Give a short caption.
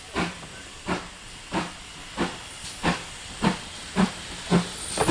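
GWR Manor class two-cylinder 4-6-0 steam locomotive working under steam past the listener. Its chimney exhaust beats grow louder and quicker as it approaches, with bursts of steam hissing as it goes by.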